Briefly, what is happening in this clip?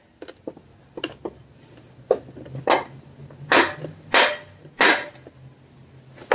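Sharp metal knocks from a tool striking the seized jackshaft and oil-pump supercharger assembly to free it from a mini bike's engine: about seven single knocks spaced irregularly.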